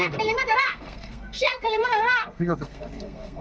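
Excited, high-pitched shouting from several people talking over one another, with a short lull about half a second in.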